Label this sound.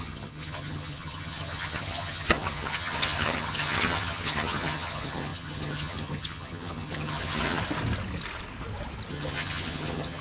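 wind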